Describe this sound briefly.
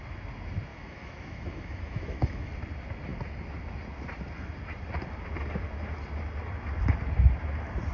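Football being kicked on an artificial-turf pitch: scattered thuds of boot on ball.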